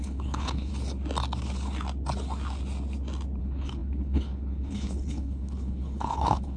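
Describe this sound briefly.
Close-miked chewing and crunching of charcoal in the mouth: scattered crisp crunches and wet chewing.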